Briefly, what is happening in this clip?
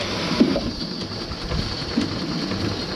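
Lely robotic milker attaching its teat cups: the milking vacuum hisses steadily under scattered clicks and knocks from the arm and cups.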